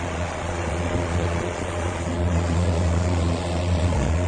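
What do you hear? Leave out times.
Kubota crawler rice combine harvester's diesel engine running steadily under load as it harvests. A deeper steady hum swells in and out during the passage.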